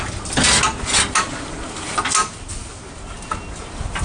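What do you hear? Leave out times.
Metal clinks and knocks of hand tools and parts under a truck as the fuel tank and its hoses are worked loose.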